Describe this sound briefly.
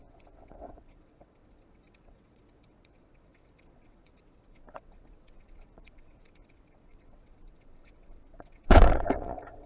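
Underwater sound on a spearfisher's camera: scattered faint clicks and knocks, with one loud sudden burst late on that quickly dies away.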